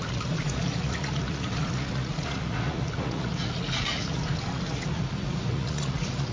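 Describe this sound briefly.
Carrot juice being wrung by hand out of a cloth bag of blended pulp, pouring and dribbling into a stainless steel pan, over a steady low hum, with a few short clicks.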